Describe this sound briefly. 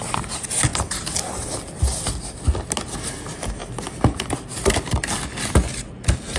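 Clear plastic packaging being handled and pulled open by hand, with irregular crinkles, crackles and snaps of the plastic.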